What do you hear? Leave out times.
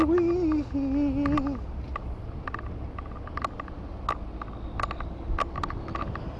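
Riding noise of an e-bike on a concrete trail: a steady rush with sharp rattling clicks scattered throughout.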